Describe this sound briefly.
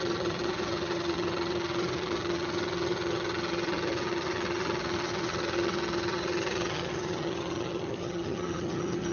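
Laser engravers at work: a steady machine hum with a constant tone throughout.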